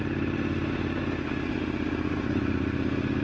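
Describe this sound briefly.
Triumph Scrambler 1200 XC's parallel-twin engine running as the motorcycle rides at low speed, its revs rising and falling back several times through the gears.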